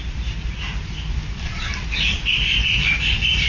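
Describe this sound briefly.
A bird calling.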